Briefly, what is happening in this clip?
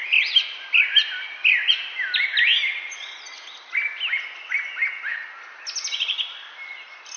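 Songbirds singing: a run of quick chirps and trills, phrase after phrase, over a faint steady hiss.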